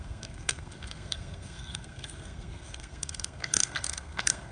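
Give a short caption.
Olympic VX800 spinning fishing reel being worked by hand as its drag is loosened: scattered light mechanical clicks.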